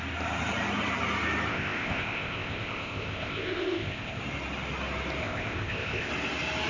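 Heavy diesel trucks laden with cassava drive past one after another, engines droning low with tyre and road noise. A short horn toot sounds about three and a half seconds in.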